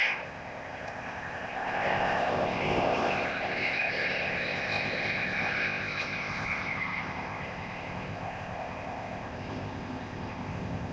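A short vehicle horn toot right at the start, the loudest sound. It is followed by steady traffic engine noise on the road bend, with a heavy vehicle's low engine drone swelling from about one and a half seconds in.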